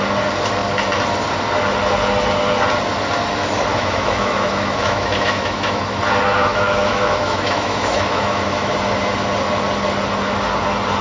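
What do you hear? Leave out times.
Electric hand mixer running steadily, its beaters churning a thick mixture in a stainless steel bowl, with a few brief clicks along the way.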